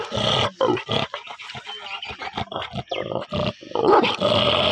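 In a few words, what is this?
dog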